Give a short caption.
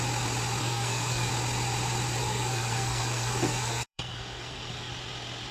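Mist-spraying cooling fan running, blowing fog: a steady rush of air over a low, even motor hum.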